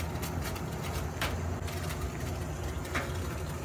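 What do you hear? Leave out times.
A steady low hum and hiss under a stainless steel pot of water heating on the stove.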